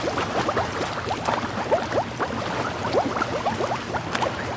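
Underwater bubbling ambience: a steady wash with many small bubbles gurgling and popping in quick short rising blips. It fades out at the very end.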